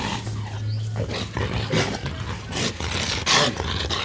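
Large dogs growling low and moving about, with short irregular rough sounds.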